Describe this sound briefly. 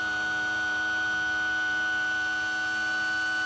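Power tilt/trim unit on a Yamaha V-Max 200 outboard running, its electric motor and hydraulic pump giving a steady high whine as the engine tilts on its freshly greased pins and bushings.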